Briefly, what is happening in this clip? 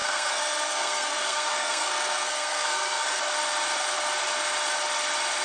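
Metal lathe turning an aluminium bar under power feed, a carbide insert taking a cut lubricated with cutting oil. It is a steady, even running sound: a cutting hiss under several steady tones from the lathe's drive.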